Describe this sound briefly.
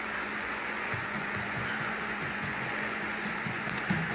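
Paintbrush working paint onto wooden door panels and rope moulding: faint irregular ticks of brush strokes over a steady hiss and low hum.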